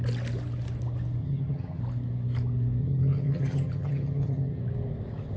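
Kayak paddle strokes with water splashing and dripping off the blade, over a steady low hum that shifts slightly about five seconds in.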